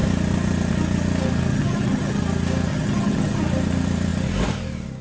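Motorcycle engine running steadily at a loud, even level, then fading out about five seconds in.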